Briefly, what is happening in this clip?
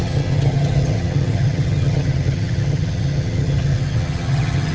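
New Holland Workmaster 25S compact tractor's three-cylinder diesel engine running steadily at a constant throttle while the tractor works its front loader.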